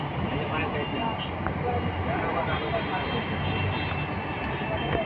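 Steady vehicle and traffic noise, with indistinct voices talking underneath it.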